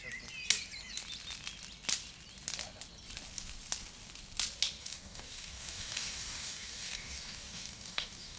Zielonka, Malinowa Road - burning old branches and leaves
man and his son burning branches and leaves. (sony d50)
Poland